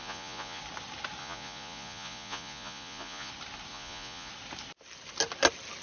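Light rain pattering with scattered drops over a faint steady hum. Near the end come two loud crinkles of plastic wrap being pulled off a rice ball.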